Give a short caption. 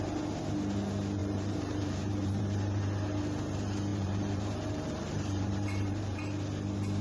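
Roll slitting machine running while cutting a roll of black tape into narrow rolls: its electric motor and spinning shaft give a steady low hum.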